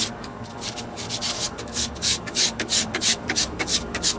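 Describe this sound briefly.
A plane's steel cutting iron, clamped in a honing guide, is scraped back and forth on 220-grit wet/dry sandpaper laid on glass and wetted with Windex, working out an uneven bevel left by a grinding wheel.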